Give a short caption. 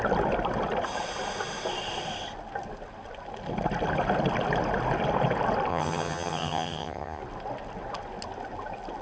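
Scuba diver's regulator breathing underwater.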